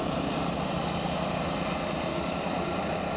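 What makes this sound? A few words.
go-kart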